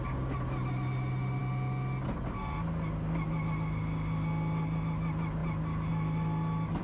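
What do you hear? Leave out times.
Race car engine heard from inside the cabin on track, holding steady revs that step up a couple of times.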